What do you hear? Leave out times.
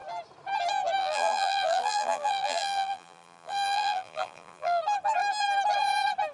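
A flock of swans calling.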